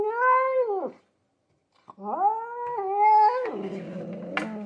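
Domestic cat yowling at a rival cat in a territorial standoff, in long wavering howls. One yowl ends about a second in; after a short pause a second rises and turns into a rough low growl near the end. A sharp click sounds just before it stops.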